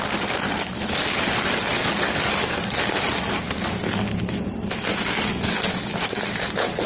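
Plastic shopping bags crinkling and rustling in irregular bursts as purchases are pulled out by hand.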